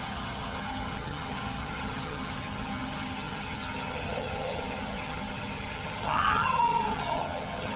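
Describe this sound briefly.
Cats mating.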